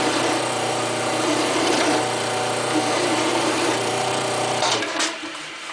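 Wood lathe motor running with a steady hum while a hand file rasps against the spinning aluminium rod, taking it down in diameter. About four and a half seconds in there is a sharp click, and the lathe's hum dies away.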